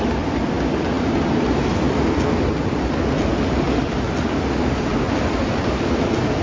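Loud, steady rush of churning water pouring through a water ride's channels and over a small drop.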